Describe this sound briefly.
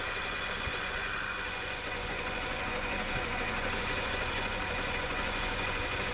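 Metal lathe running steadily while turning a pulley down to diameter, a constant machine hum with several steady whining tones.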